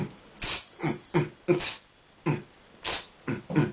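Mouth beatboxing: a beat of short, low vocal kick sounds with a hissing snare sound about every second and a bit.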